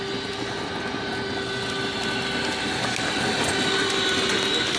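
Battery-powered ride-on toy car driving along asphalt: its electric motor and gearbox whine steadily over the rumble of its plastic wheels. A single sharp click about three seconds in.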